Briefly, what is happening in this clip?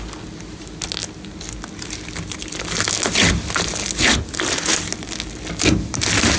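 Glossy slime being stretched, pulled apart and squeezed by hand: irregular sticky crackles, pops and tearing sounds that come in clusters, with short quiet pauses between handlings.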